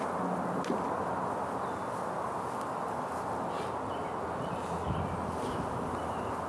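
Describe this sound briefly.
Steady hum of a honeybee swarm.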